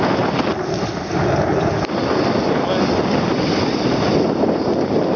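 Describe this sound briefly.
Steady wind buffeting the microphone over the sound of choppy sea water around a sailing dinghy.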